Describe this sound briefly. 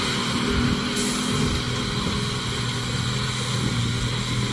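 Tata 3718 tipper truck's diesel engine running steadily as the truck creeps over a rough dirt track.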